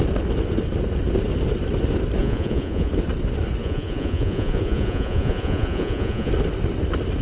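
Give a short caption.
Onboard sound of an open three-wheeled cyclecar being driven: the engine runs steadily under a dense rumble of wind on the microphone.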